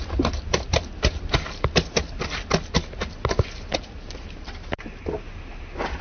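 Goats at a wooden feeding trough: a string of sharp, irregular clicks and knocks, a few per second, from hooves and feeding. About four and a half seconds in they give way to a few soft pats of gloved hands shaping a dung cake.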